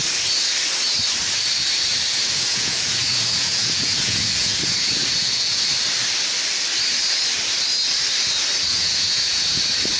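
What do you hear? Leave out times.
A steady, high-pitched chorus of insects chirring, with a pulsing rhythm that rises and falls.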